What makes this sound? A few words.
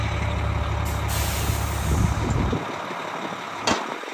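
truck engine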